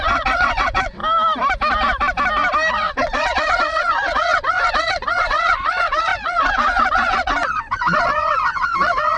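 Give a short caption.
A dense chorus of snow geese calling, many high yelping honks overlapping without a break.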